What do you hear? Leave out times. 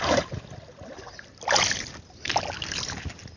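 Shallow stream water splashing and sloshing as people wade and grope in it by hand.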